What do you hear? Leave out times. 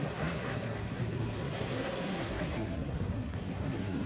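Double-stack intermodal well cars rolling past close by: a steady, loud rumble of steel wheels on rail with clanking over the joints and a faint high wheel squeal at times.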